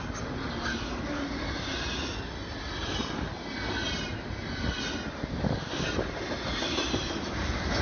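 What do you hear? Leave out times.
Double-stack container well cars of a BNSF intermodal freight train passing at speed: a loud, steady rumble of steel wheels on rail with repeated clickety-clack over the rail joints.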